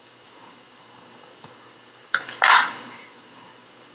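Computer keyboard keys being typed: a few faint clicks, then a louder brief cluster of keystrokes just past halfway.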